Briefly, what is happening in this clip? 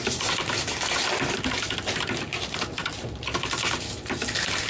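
Irregular light clicking of typing on a computer keyboard, mixed with crinkling and rustling from hands at work on a desk.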